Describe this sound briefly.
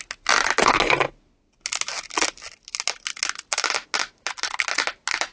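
Velcro ripping apart in short crackly tears as a toy knife and fork pull through play food pieces held together by Velcro discs.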